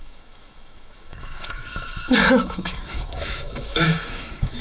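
A man's short wordless vocal sounds, loudest about two and a half seconds in, over a faint low rumble.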